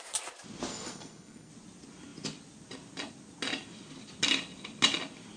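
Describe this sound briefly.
Small wooden toy parts handled and rubbed by hand.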